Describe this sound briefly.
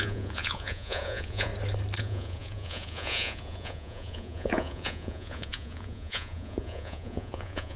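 Close-miked mouth sounds of a person biting and chewing a mouthful of dhokla: many short wet clicks and smacks, irregularly spaced.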